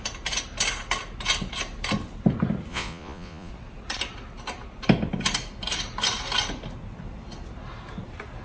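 Lug nuts being threaded by hand onto a UTV wheel's studs: irregular light metallic clicks and ticks, busiest about four and a half to six and a half seconds in.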